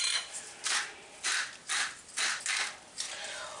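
Hand-turned salt mill grinding coarse salt over a bowl of chopped cabbage: a dense crackly grind at first, then a series of short grinding bursts about half a second apart.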